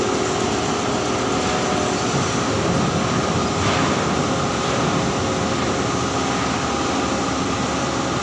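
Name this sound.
ship machinery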